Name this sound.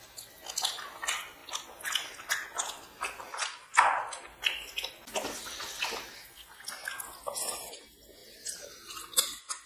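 chewing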